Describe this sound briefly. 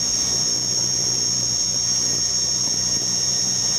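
Onboard sound of a radio-controlled aircraft in flight: a steady high motor whine over a low propeller drone, with rushing air noise.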